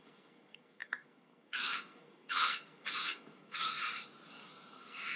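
Aerosol can of silicone spray lubricant spraying in four short hisses, then one longer hiss of about a second and a half. A couple of faint clicks come just before the first hiss.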